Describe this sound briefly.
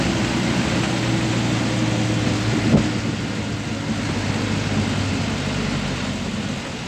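Motor vehicle engine running while driving, heard from on board.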